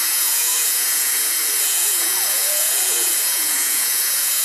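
Handheld gas blowtorch burning with a steady hiss, its flame heating aluminium clamped in a vise for joining with a filler rod instead of a welder.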